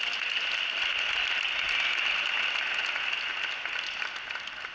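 Large crowd applauding: dense clapping that swells quickly at the start, holds, and fades away toward the end.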